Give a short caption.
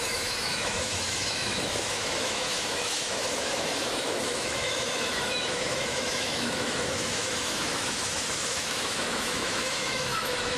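Double-stack intermodal container cars of a freight train rolling past close by, loud and steady, with the wheels clacking and squealing in thin high tones that drift in pitch.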